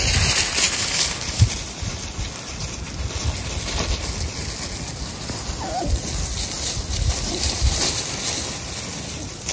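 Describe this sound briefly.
Dry fallen leaves rustling and crackling in irregular bursts as small puppies scamper and tumble through them, mixed with footsteps in the leaves.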